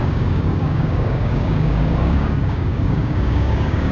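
Steady rumble of passing road traffic with voices in the background.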